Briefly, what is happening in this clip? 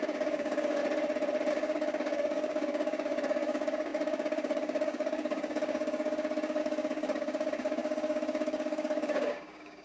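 Warco WM180 bench lathe spinning a 1-inch end mill at about 1,000 rpm, fed slowly into aluminium plate.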